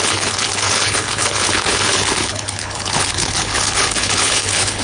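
Clear plastic packaging crinkling and crackling as it is handled and opened and a towel is drawn out of it, with the sharpest crackles at the start and about two seconds in.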